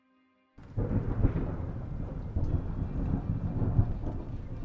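Thunder rumbling over rain, starting suddenly about a second in and swelling several times.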